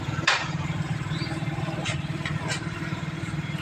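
Small motorcycle engine idling with a steady, even pulse, and a sharp click about half a second in.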